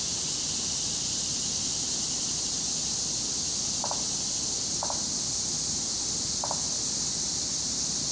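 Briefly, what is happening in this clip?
Woodland ambience: a steady high hiss.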